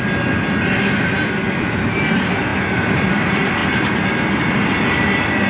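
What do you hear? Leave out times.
Empty BNSF intermodal cars rolling past at a level crossing, a steady loud noise of steel wheels on the rails as the train picks up speed after a stop.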